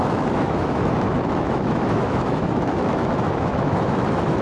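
Desert wind on the microphone: a steady, low rush of noise with no distinct events.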